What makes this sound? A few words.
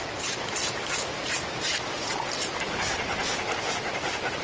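dog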